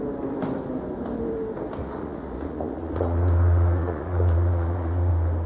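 Sparse clicks of heeled shoes stepping on stone stairs, over a few fading held tones. About two and a half seconds in, a loud deep hum sets in and swells and dips.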